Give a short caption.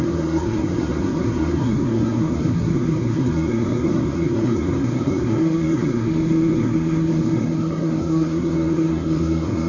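Steady drone of a Boeing 737's turbofan engines in flight, heard from inside the passenger cabin: an even rushing noise with a few constant low hum tones.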